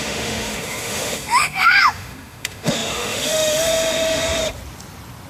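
Electric drive motor of a battery-powered kids' ride-on motorcycle whining in two runs of about two seconds each, each starting with a click as the throttle is pressed, pushing the bike through dry leaves. A brief, loud rising-and-falling squeal about one and a half seconds in.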